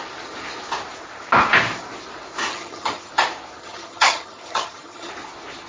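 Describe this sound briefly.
Cookware on a stove.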